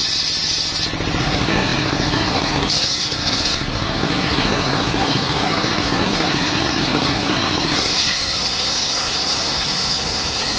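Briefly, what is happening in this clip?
Engine-driven homemade circular sawmill running, its blade ripping coconut-wood planks: a high, rasping cutting sound over the steady engine note, in several passes.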